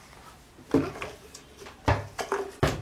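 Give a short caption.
A toddler handling plastic jars.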